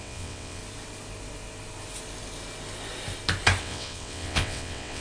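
A steady low room hum with a few soft knocks about three and a half and four and a half seconds in, from hands pressing shortcrust pastry dough on a floured marble worktop.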